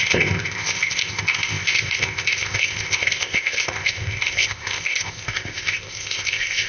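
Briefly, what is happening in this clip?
Running water splashing steadily, with a fine crackle of splashes throughout.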